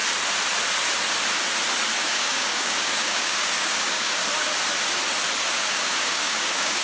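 Waterfall plunging into its pool: a steady, even rush of falling water, mostly hiss with little low rumble.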